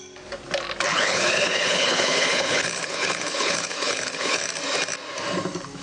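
Electric hand mixer running, its beaters working flour into a thick butter-and-egg cake batter. The motor starts about a second in with a rising whine that then holds steady, and it stops near the end.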